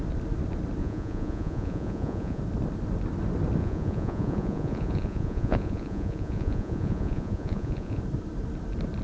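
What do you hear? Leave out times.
Steady rumble of wind on the microphone and road noise from a camera travelling along a paved road.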